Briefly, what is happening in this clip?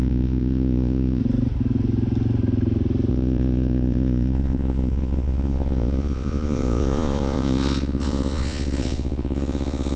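Dirt bike engine running throughout, its revs rising and falling a few times as it is ridden.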